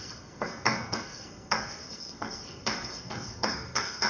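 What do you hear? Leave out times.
Chalk writing on a blackboard: an uneven run of sharp taps and short scratches as each letter is stroked onto the board.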